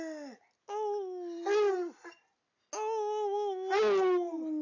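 Redbone coonhound howling: a howl trailing off, then two more long, loud howls, each held on one pitch and sliding down at the end, with short breaks between.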